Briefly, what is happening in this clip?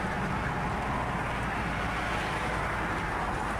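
Steady road and engine noise heard from inside a moving vehicle's cab, with tyres on the road and the engine running.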